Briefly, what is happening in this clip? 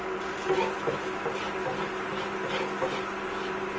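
A steady electrical hum from running kitchen appliances. Under it, food is frying in a pan with a faint hiss, and a few light knocks come as it is stirred.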